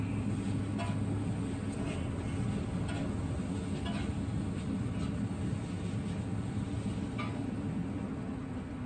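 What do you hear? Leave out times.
Steel spatula scraping and clanking on a large flat iron griddle as noodles are stir-fried, over a steady low rumble of street traffic with brief car horn toots.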